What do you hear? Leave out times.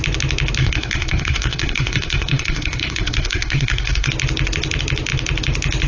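Fast, continuous typing on a mechanical keyboard fitted with lubed Cherry MX Black linear switches, PBT keycaps and an FR4 plate.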